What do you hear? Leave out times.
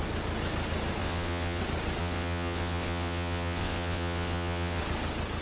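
Loud, steady rushing hiss like static or roaring wind, with a deep rumble underneath.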